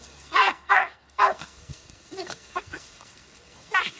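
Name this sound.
dog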